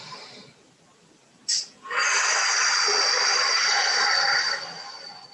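A person's long, forced exhalation of nearly three seconds, hissing out through the lips with a thin high whistle in it: the breath out on the effort of an abdominal crunch. A short, sharp breath sound comes just before it, and a faint breath early on.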